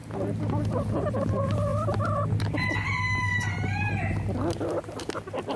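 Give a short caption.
A flock of backyard chickens clucking and calling around a feed dish, with many sharp taps of beaks pecking.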